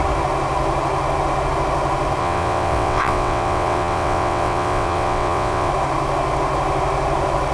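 A steady low drone with a constant hum, broken by one sharp loud click about three seconds in and a faint tick near the end.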